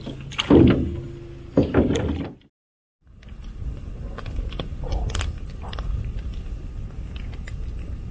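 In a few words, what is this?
loon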